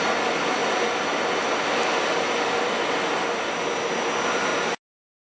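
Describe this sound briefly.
Steady rushing hum of an FS Class E464 electric locomotive's cooling blowers running as it stands idle.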